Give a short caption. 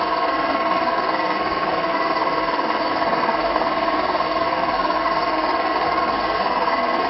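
A steady, unchanging hum or whine made of several held tones, with no voices over it.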